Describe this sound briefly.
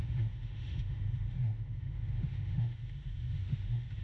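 Wind buffeting an action camera's microphone on a parasail ride: a loud, steady low rumble of rushing air.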